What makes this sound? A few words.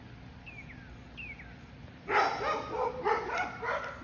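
dog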